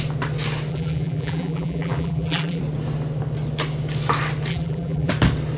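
Trading-card packs and cards being handled: scattered soft crinkles and taps, with a sharper tap near the end, over a steady low electrical hum.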